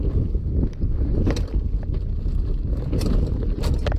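Mountain bike riding fast down a forest dirt trail: wind buffeting the action camera's microphone over the rumble of the tyres on the dirt, with a few sharp rattling clacks from the bike over the rough ground, the loudest near the end.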